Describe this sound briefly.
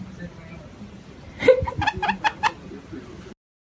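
A voice giggling.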